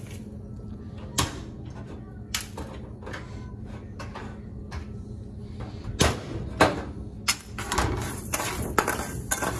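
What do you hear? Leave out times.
Metal spatula scraping and clicking against an aluminium kadai as dry rice, cinnamon and cloves are dry-roasted.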